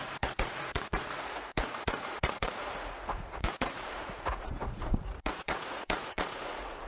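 Semi-automatic pistol fired rapidly, about twenty shots mostly in quick pairs, with short pauses between strings.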